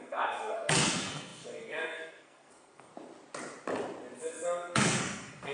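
Volleyballs striking and bouncing on a hardwood gym floor during setting drills: two loud thuds, about half a second in and near the end, with a few smaller taps between, each ringing in the echo of a large gym.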